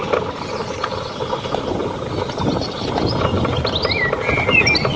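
Small birds chirping in short rising and falling notes, a few at the start and more of them in the second half, over a steady background hiss.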